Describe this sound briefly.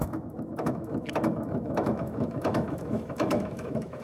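Associated Chore Boy hit-and-miss gas engine with gooseneck trip, built about 1919–1920, running very slowly: a steady clatter of clicks from its valve gear and trip mechanism.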